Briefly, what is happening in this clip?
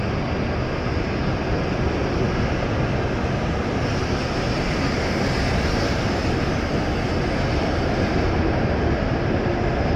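E7 series Shinkansen train departing and gathering speed alongside the platform, its running noise building steadily.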